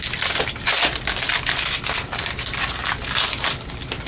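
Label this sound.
foil wrapper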